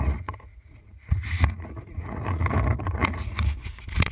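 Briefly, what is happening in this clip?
Wind buffeting and rubbing noise on a GoPro action camera's microphone as the player moves, with a few scattered knocks from footsteps and gear.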